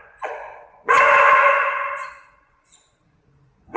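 Small short-haired dog barking three times, the first softer and the last two loud, each bark trailing off over about a second. They are alarm barks at a person wearing a horror mask.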